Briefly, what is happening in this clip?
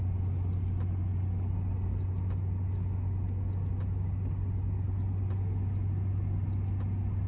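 A C4 Corvette's V8 engine running with a steady low drone.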